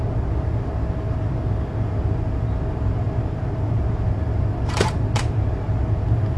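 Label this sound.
camera shutter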